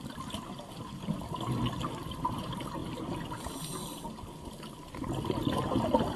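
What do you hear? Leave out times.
Scuba divers breathing underwater through their regulators.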